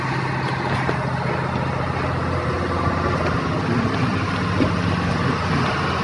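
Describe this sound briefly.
Steady low machinery hum with background noise, as from shipyard machinery in a dry dock.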